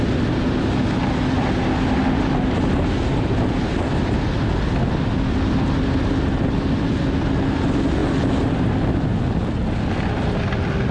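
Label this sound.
snowmobile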